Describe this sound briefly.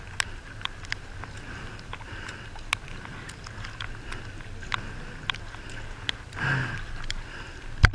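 Sea kayak being paddled, heard from a camera on its deck: irregular sharp ticks and splashes of water and paddle.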